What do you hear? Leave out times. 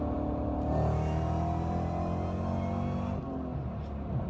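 Supercharged V8 of a 2003–2004 Ford Mustang SVT Cobra pulling hard, heard from inside the cabin.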